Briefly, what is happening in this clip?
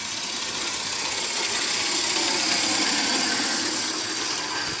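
Accucraft Bagnall 7/8ths-scale live-steam locomotive running on the garden railway track.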